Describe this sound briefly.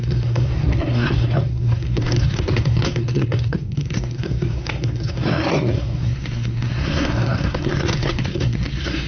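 A sponge squeezed and kneaded by hand in thick wet Ajax cleanser paste, giving a dense run of small wet crackles.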